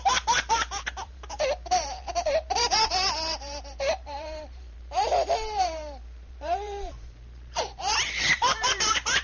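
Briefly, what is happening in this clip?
High-pitched laughter in long, rapid fits, over a steady low hum.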